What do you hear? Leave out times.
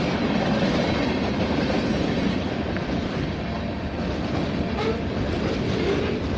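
Freight train cars rolling steadily past: a continuous rumble of steel wheels on the rails, with faint repeated clicks.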